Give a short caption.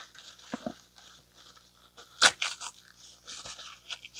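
Thin pleated paper element of an economy spin-on oil filter being ripped apart by hand: faint, irregular bursts of crunching and tearing.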